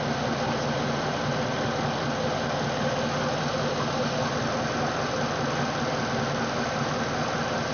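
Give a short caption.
Land Rover Defender 90's 5.0-litre supercharged V8 idling steadily.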